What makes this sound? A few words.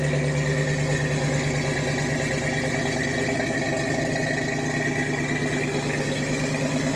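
car engine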